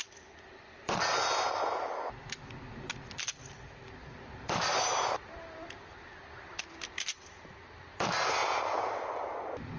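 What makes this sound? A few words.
handgun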